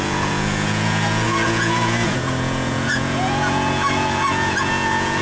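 Porsche GT4 race car's flat-six engine at full throttle, heard from inside the cabin. It pulls in second gear, upshifts to third about two seconds in, and keeps pulling. Short sharp clicks start about two and a half seconds in and come more often toward the end.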